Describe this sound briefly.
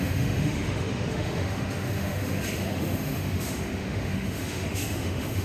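A BNSF freight train of autorack cars rolling past: a steady rumble of steel wheels on rail, with scattered short, sharp wheel squeals and clicks.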